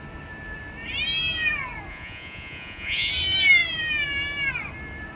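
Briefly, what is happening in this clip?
Cats yowling at each other in a face-off: four drawn-out, wavering calls that rise and fall in pitch.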